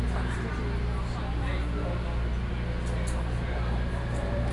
Shandao Temple Station, Taipei - Soundwalk
from Shandao Temple Station, to Taipei Main Station, Sony PCM D50 + Soundman OKM II, Best with Headphone( SoundMap20130616- 6)